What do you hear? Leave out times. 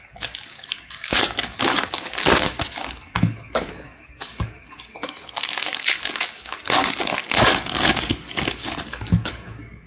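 Trading-card pack wrappers of 2014 Panini Prestige football being torn open and crinkled by hand, with cards handled and set down. Irregular bursts of crackling and tearing come and go throughout.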